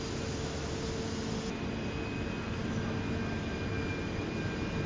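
Steady industrial machinery noise: a continuous dense roar with faint steady hums and whines. Its character changes abruptly just under two seconds in, the hiss at the top dropping away and a higher whine coming in.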